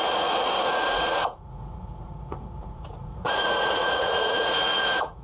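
Handheld power tool spinning out the bolts that hold the motorcycle's front mudguard and fork brace: two runs at steady speed of about a second and a half each, with a steady whine, separated by a pause of about two seconds.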